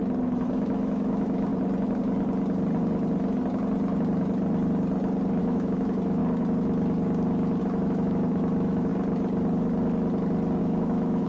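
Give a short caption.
1965 Evinrude Fisherman 6 hp two-stroke outboard running steadily at a low idle while the idle is being turned down.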